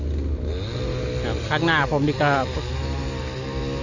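A small engine running steadily, a low even hum under a man's speech.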